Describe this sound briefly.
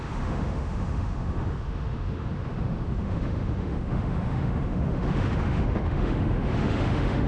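Wind and road noise from a moving vehicle, buffeting the camera microphone.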